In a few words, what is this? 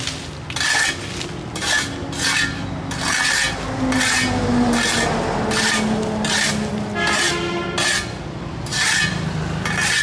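shovel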